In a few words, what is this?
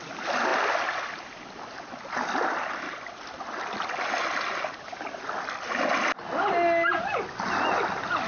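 waves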